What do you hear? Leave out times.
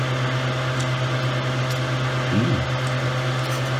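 Steady low hum of a running appliance motor or fan, with an even whirring hiss and two faint fixed tones above the drone.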